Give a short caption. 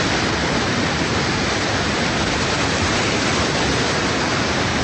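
Small waves breaking and washing up onto a sandy beach.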